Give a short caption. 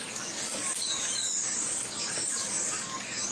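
Several short hisses from an aerosol can of spray carpet adhesive.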